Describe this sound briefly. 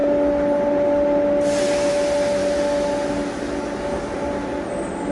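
A train at a station platform with a steady hum from its onboard equipment.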